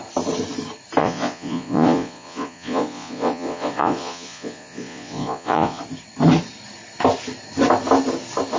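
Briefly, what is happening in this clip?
A long, thin wooden rolling pin (oklava) rolling and rubbing over a thin sheet of börek dough on a floured board.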